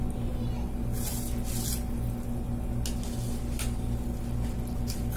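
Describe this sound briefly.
Pot of chicken gravy and water boiling on the stove, over a steady low hum.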